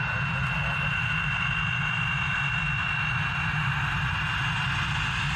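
Swiss Air Force F/A-18 Hornet's twin General Electric F404 turbofans running on the runway: a steady high-pitched whine over a low rumble and a broad rush of jet noise.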